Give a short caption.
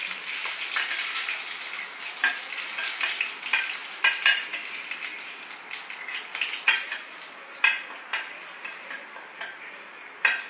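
A tempering frying in hot oil in a stainless steel pan: a steady sizzle with sharp crackles, and a steel ladle stirring and clinking against the pan.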